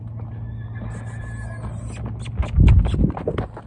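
Horse hooves and a person's footsteps crunching on loose rocky gravel, picked up by a microphone at ground level. The steps start a little past halfway and grow loud, with a heavy thump near 3 s as they pass closest.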